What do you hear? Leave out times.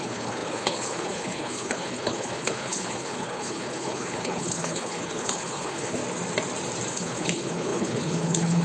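Sliced onions, green chillies and curry leaves sizzling in hot oil in an electric cooker's pot, stirred with a wooden spatula that scrapes and taps against the pot now and then.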